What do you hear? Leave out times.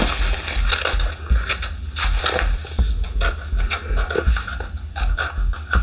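Irregular scraping and scratching handling sounds with small clicks, over a low hum.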